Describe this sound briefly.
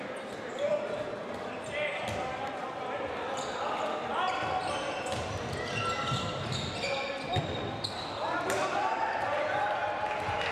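Handball game in a large sports hall: players and spectators shouting, with a handball bouncing on the wooden court at scattered moments.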